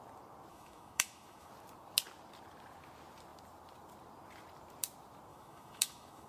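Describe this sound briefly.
Dead, dry sticks snapped by hand for kindling: about six sharp cracks at irregular intervals, the first the loudest, over a faint steady background hiss.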